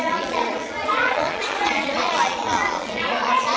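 Children's voices and chatter, several talking at once in a classroom.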